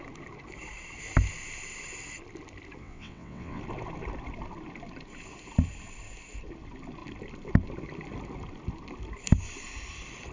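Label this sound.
scuba regulator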